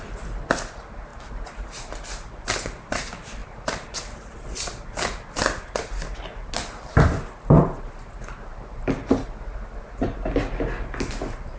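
A deck of cards being handled by hand: a scattered run of faint clicks and flicks as cards are fanned, pulled and slid out, with two louder thumps close together a little past the middle.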